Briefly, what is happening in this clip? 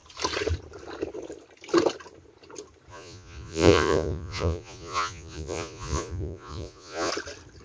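Water lapping and slapping against the hull of a small open boat in irregular soft splashes.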